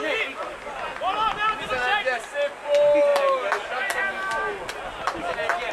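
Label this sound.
whistle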